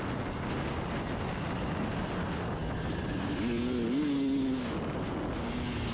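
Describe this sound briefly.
2021 KTM 300 EXC two-stroke enduro bike ridden hard around a motocross track. The engine revs up and drops back again and again as the rider works the throttle and gears.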